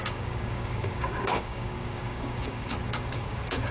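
About ten scattered clicks and taps, one louder about one and a half seconds in, over a low steady electrical hum.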